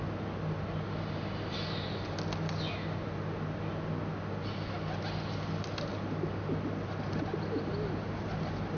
Soundscapes > Urban
041 BOTANICO POWER-PLANT BIRDS BUS
bus, birds